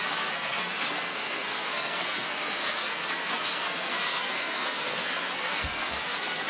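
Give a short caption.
Steady rain falling, an even hiss, with a few soft knocks.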